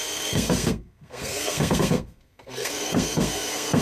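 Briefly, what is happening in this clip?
Cordless drill driving screws through a metal bracket into wood.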